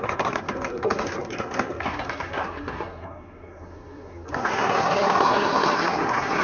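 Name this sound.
wood chipper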